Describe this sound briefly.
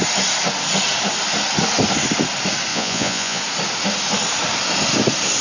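Narrow-gauge steam tank locomotive moving slowly, hissing steam with an uneven beat of exhaust chuffs.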